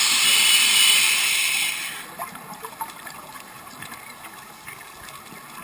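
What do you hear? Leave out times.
Scuba diver breathing through a regulator.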